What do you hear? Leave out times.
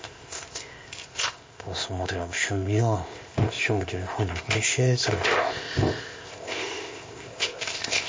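Irregular small clicks, taps and light scrapes of fingers and a small screwdriver working on the opened metal frame of a Samsung Galaxy S6 Edge, as screws are undone and parts are pried loose. The clicks are short and sharp and scattered throughout.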